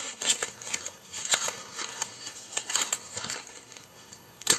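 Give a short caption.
Soft rustling and crinkling of a clear plastic zip pouch in a ring-binder budget planner as money is put into it, with a few light clicks.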